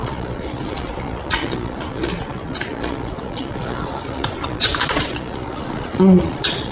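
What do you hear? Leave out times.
Hard sugar shells of candied fruit (tanghulu) cracking and crunching between the teeth during chewing: scattered sharp clicks and cracks.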